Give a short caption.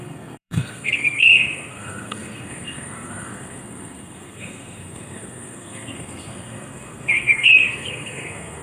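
Two short bird chirps over faint outdoor background.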